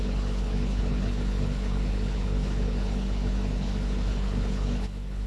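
Steady low electrical hum with a faint hiss, room tone under the recording, dropping briefly about five seconds in.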